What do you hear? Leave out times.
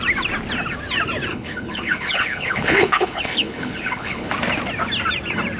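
Chickens clucking and calling over and over.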